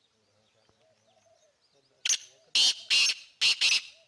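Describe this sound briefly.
Black francolin (kala teetar) calling.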